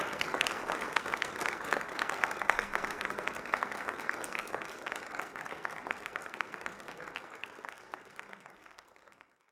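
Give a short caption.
Audience applause, many hands clapping.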